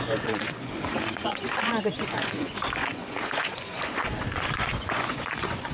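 Indistinct chatter of passers-by with footsteps on a gravel path, the steps giving short irregular crunches.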